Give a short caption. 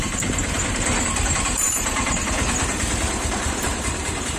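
Metal clinks from a key blank and small steel vise clamp being handled and a spanner set down.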